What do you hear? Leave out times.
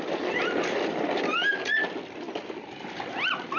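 Plastic toy dump truck rolling and rattling over rough asphalt as it is pulled on a string, a steady rumble.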